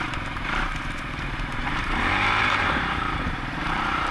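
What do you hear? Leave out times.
Trail motorcycle engine running over rough woodland ground, its revs rising and falling with the throttle.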